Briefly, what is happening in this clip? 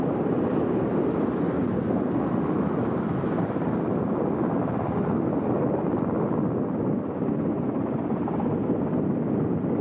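Helicopter flying nearby: a steady, low droning rush of engine and rotor noise.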